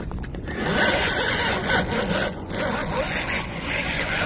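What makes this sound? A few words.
fishing reel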